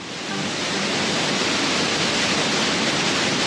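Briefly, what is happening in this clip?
Waterfall pouring.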